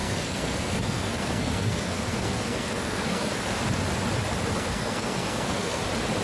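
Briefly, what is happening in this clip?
Shallow rocky stream rushing over flat stones and small stepped cascades: a steady, loud rush of water with no let-up.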